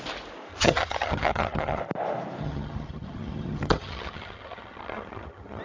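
A 3-inch aerial peony shell fired from a mortar tube. There is a sharp lift bang about a second in, then the shell bursts about three seconds later with a second, slightly softer bang.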